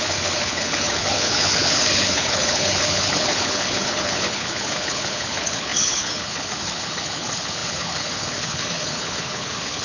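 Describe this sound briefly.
Tractor engine idling steadily.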